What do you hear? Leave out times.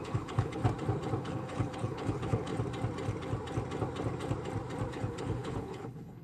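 Domestic electric sewing machine stitching at a steady, fast even rhythm.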